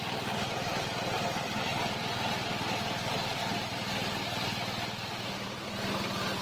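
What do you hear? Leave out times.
Small petrol engine running steadily under load, driving a multipurpose chopper-grinder (JG 125) as dry material is fed through it and ground.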